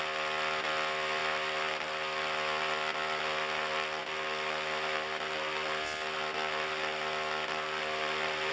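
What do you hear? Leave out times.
Double-resonant solid-state Tesla coil firing continuously, its arcs giving a loud, steady, harsh buzz at the interrupter's pitch.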